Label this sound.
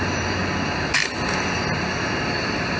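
air rifle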